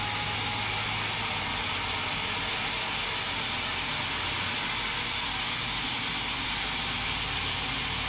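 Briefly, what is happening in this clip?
Vertical band sawmill running steadily, its blade ripping lengthwise through a large mahogany log to cut boards: a loud, even mechanical noise with a low motor hum beneath it.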